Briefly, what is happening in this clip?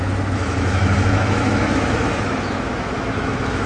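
Pair of South Shore EMD GP38-2 diesel locomotives, 2004 and 2007, running as they haul a freight train toward the listener. A steady low engine hum with wheel and rail noise slowly grows louder as the train nears.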